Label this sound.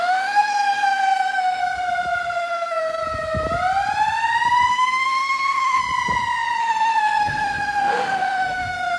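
siren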